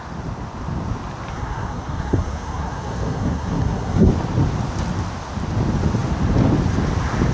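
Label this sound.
wind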